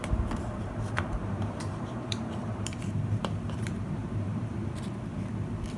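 Hands unpacking a new iPhone SE: a dozen or so short, light clicks and ticks as the paper insert is lifted away and the phone is slid out of its cardboard tray, over a steady low hum.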